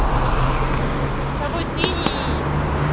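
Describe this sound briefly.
Night city street: a steady bed of traffic noise with a low hum, and a few faint, brief voices of passers-by.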